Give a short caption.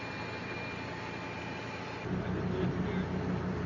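U-Haul box truck's engine running slowly at close range.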